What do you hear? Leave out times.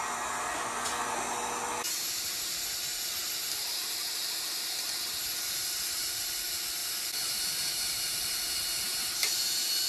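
Electric heat gun running steadily, its fan blowing hot air along PVC conduit to soften it for bending. Its tone shifts abruptly a few times.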